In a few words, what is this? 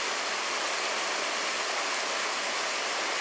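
stream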